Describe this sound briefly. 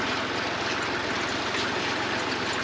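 Tractor engine running while a rear-mounted yard scraper drags along a concrete shed floor, with metal rattling and clinking from the scraper.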